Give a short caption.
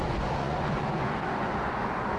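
Road traffic with police SUVs driving past.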